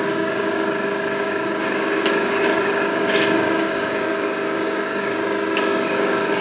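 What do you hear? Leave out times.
Steady mechanical hum with several steady tones under a roti cooking on a tawa.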